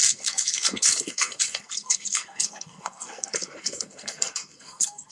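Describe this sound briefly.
Dry fallen leaves crackling and rustling underfoot as a monkey walks across leaf-strewn ground.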